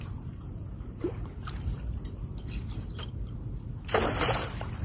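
Water sloshing and lapping against a small boat's hull over a low steady rumble, with a louder splash about four seconds in.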